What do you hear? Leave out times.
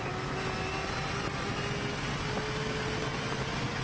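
V8 race cars, a C6 Corvette Z06 and a Cadillac CTS-V, at full throttle in a roll race, their engine notes climbing in pitch as they pull through the gears.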